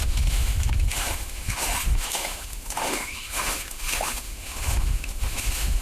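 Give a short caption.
Hands splashing and sloshing in shallow water among water hyacinth, in uneven bursts, with wet plants rustling.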